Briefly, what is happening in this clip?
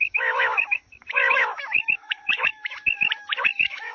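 Quail calling: loud, gritty call notes repeated over and over in quick runs of two to four, with short gaps between runs.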